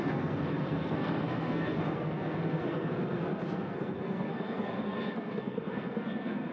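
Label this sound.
engine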